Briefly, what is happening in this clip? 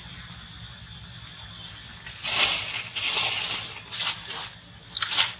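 Several bursts of dry rustling and crunching.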